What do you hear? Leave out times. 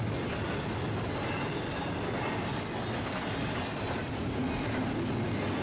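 Double-stack intermodal freight cars rolling past on the rails: a steady, loud rumble of steel wheels on track.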